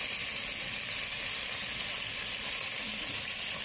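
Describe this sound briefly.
Small hairfin anchovies (黄鲫) frying in hot oil in an iron wok, with a steady sizzle.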